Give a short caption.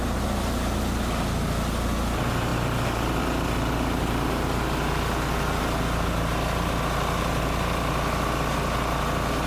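A multi-purpose chopper/shredder machine running steadily while books and bank notes are fed in and shredded.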